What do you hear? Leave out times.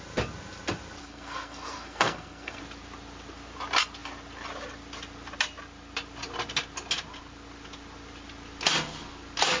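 Bamboo boards and aluminium rails of a tent trailer's slide-out kitchen drawer being handled: irregular knocks and clacks, a few much sharper than the rest, over a steady low hum.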